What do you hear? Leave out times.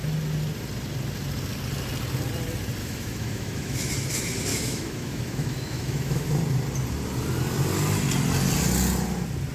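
Street traffic noise with a steady low engine hum.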